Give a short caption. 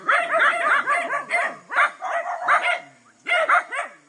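Dogs barking and yipping almost without pause, short high calls following one another rapidly, with some whining among them.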